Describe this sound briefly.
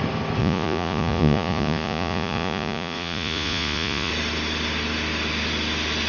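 Victorian Railways J class steam locomotive moving off slowly, hissing steam from its cylinder drain cocks over a low, uneven rumble.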